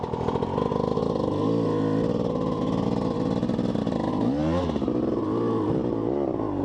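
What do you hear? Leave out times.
Off-road enduro motorcycle engine revved hard in repeated bursts, its pitch rising and falling several times, as the bike struggles up a rocky step.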